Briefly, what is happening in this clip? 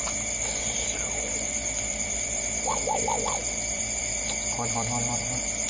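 Steady, high-pitched chorus of night insects, crickets trilling without a break. A few sharp clicks cut through it.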